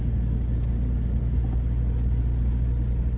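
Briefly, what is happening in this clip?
A vehicle's engine and road noise heard from inside the cab while driving on a snow-covered road: a steady low drone.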